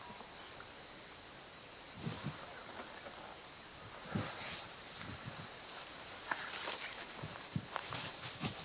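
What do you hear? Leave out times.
A steady, high-pitched chorus of insects trilling.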